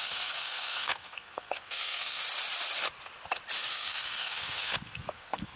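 Cordless electric ratchet running in four bursts of about a second each, with short pauses between, spinning new spark plugs into the engine.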